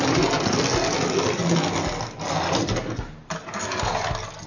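Small toy vehicle being rolled by hand, its wheels and little gearbox whirring with very fast clicking, in stretches broken by short pauses.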